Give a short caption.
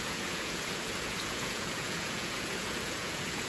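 River water rushing steadily over shallow rapids, an even, unbroken rush.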